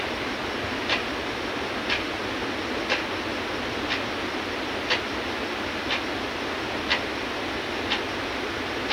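A clock ticking faintly, one tick a second, over a steady hiss.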